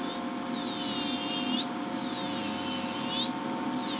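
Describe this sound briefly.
Electric nail drill (e-file) spinning up to a steady whine.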